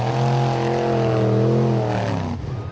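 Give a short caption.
Off-road trucks driving through deep mud.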